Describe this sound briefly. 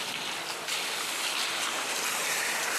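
Steady rain with wind on the microphone, and a car driving past on the wet road.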